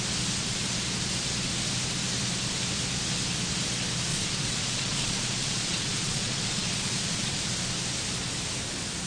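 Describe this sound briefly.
Steady hiss with an even low hum underneath: the background noise of the recording during a held quiet, with no other sound rising above it.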